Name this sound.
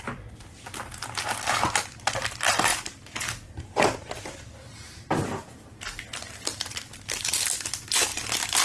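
card pack wrapper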